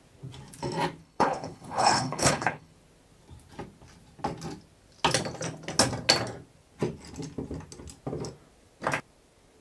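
Steel bar clamps being loosened and pulled off a glued-up plywood part, with clicks, scrapes and knocks of metal and wood in irregular clusters, loudest about one and a half and five and a half seconds in.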